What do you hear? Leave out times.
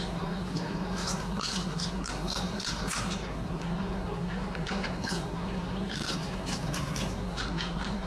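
Close-miked eating of crispy pata (deep-fried pork hock) by hand: scattered bites, crunches and chewing mouth sounds.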